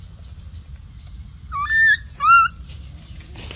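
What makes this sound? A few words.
bird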